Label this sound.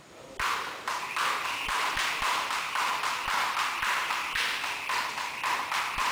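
jump rope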